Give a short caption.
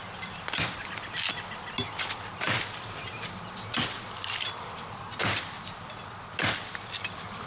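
Ontario RTAK II large fixed-blade knife chopping into the trunk of a thin, half-dead tree.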